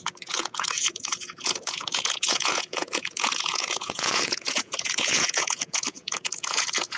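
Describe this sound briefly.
Foil wrapper of a sealed pack of football trading cards crinkling and tearing as hands lift it from its box and rip it open. The crackling is dense and nearly continuous.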